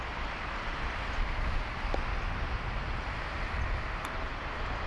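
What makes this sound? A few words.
jet airliner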